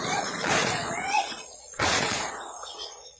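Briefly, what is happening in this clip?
Consumer aerial fireworks going off: about six sharp bangs at uneven intervals, each dying away quickly.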